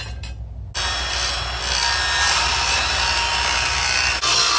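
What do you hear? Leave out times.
Cordless jigsaw cutting a long line through a thin wood veneer panel. A few small clicks come first.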